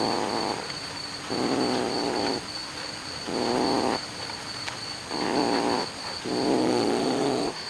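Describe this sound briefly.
Kitten making a low rumbling purr-like sound over a rat it has caught.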